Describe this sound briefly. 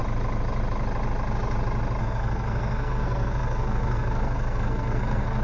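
Scania R450 tractor unit's diesel engine idling steadily.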